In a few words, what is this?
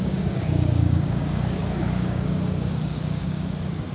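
insects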